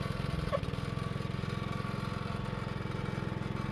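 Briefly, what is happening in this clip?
Small petrol engine of a tracked motorized wheelbarrow idling steadily.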